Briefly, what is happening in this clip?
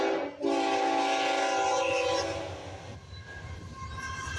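Norfolk Southern freight locomotive's multi-chime air horn sounding a short blast.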